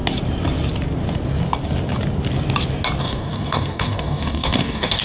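Metal spoon stirring chopped raw steak tartare mixture in a stainless steel bowl, with irregular light clinks of the spoon against the bowl.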